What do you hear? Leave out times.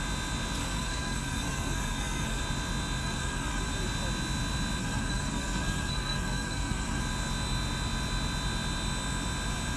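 Union Pacific Big Boy 4014 steam locomotive standing at rest with steam up: a steady hiss with several high whining tones held through it.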